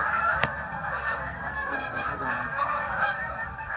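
A large flock of Canada geese honking in flight overhead, many calls overlapping in a continuous chorus, with one brief click about half a second in.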